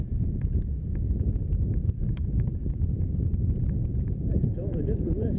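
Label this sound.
wind noise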